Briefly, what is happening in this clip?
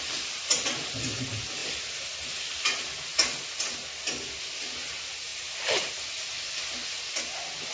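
A steady hiss with scattered light clicks and taps from paneer and capsicum pieces being handled and threaded onto skewers in a metal bowl.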